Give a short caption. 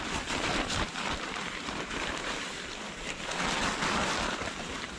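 Rustling and crackling with scattered sharp clicks.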